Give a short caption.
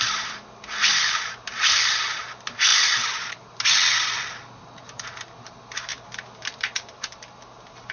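Daiwa Steez SV TWS baitcasting reel with full zirconia ceramic ABEC 9 ball bearings, its handle cranked in short turns so the gears and bearings whir.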